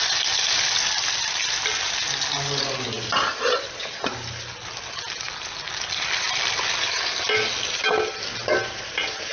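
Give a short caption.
Marinated chicken pieces deep-frying in hot oil in a kadai: a loud sizzle that starts as they go in, slowly fades.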